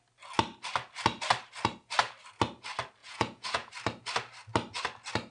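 Button mushrooms being sliced with a hand slicer: a quick run of sharp clicking cuts, several a second, with a short pause about half a second in.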